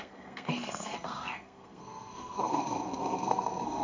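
Breathy mouth noises of a person sipping a drink from a glass: a short breathy sound, then a longer drawn sip from about halfway through.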